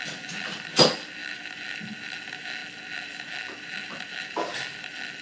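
A drinking straw rubbing on the spinning rotor of a small 3D-printed pulse motor, put there as drag to slow it: a faint steady rubbing with one sharp tick about half a second in and a softer tick near the end.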